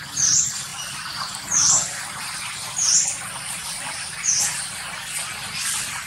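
A bird's short, high chirp, falling in pitch, repeated at a steady pace roughly every second and a quarter over a faint steady low hum.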